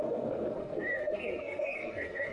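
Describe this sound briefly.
Rainforest birds calling: runs of short, downward-sweeping calls over a dense, steady background din.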